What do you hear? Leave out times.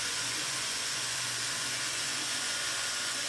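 Electric motor of a home-built Meccano model diesel locomotive whirring steadily through its drive.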